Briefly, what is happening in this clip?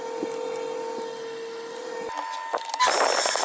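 Fast-forwarded workbench handling noise.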